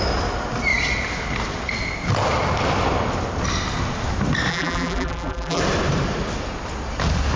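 Stick-sparring footwork on a wooden squash-court floor: irregular heavy thuds of feet and blows, with short high sneaker squeaks in between.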